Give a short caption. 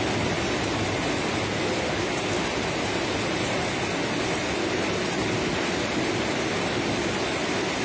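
Rain falling steadily: an even, unbroken noise.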